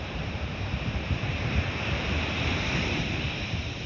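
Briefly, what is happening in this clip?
Ocean surf breaking and washing up the beach, messy with a strong onshore wind, and wind rumbling on the microphone.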